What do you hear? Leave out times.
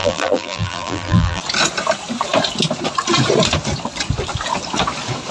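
Irregular knocks and thumps of handling on an outrigger fishing boat's deck, over water sloshing against the hull.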